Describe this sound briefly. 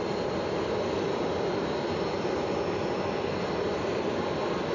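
Aircraft jet engine running steadily: a continuous rush with a thin, high whine above it.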